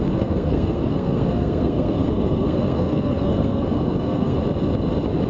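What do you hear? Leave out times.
Motorcycle engine running at road speed, its pitch drifting slowly up and down, under loud steady wind rush on the microphone.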